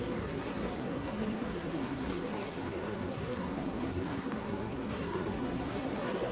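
Steady low mechanical rumble with a faint constant hum, unchanging throughout.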